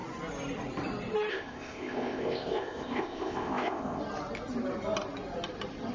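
Indistinct voices of diners chattering, with a few sharp clinks of a metal spoon against dishes near the end.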